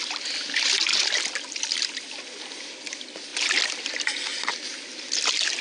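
Water splashing and slapping against the side of a small fishing boat in a light chop, in a few short clusters, with one sharp knock a little over half a second in.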